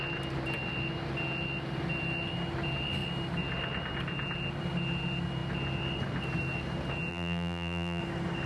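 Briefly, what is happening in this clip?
Kubota KX080-4 excavator's diesel engine running steadily as the machine tracks along.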